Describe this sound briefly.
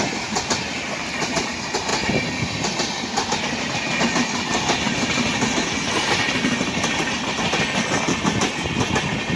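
Passenger coaches of an express train passing close at speed: a steady loud rush with the rapid clatter of wheels over rail joints.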